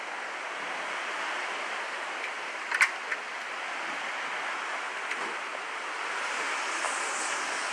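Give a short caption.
Hurricane wind and rain blowing around a screened pool enclosure and trees.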